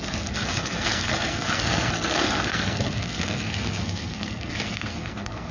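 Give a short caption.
Bubble wrap and a thin plastic bag crinkling and rustling as hands unwrap an anime figure, with a steady run of small crackles.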